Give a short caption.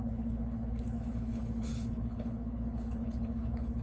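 Soft chewing of a bite of sushi roll, with a few faint mouth clicks, over a steady low hum.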